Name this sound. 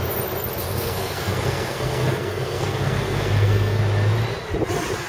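traffic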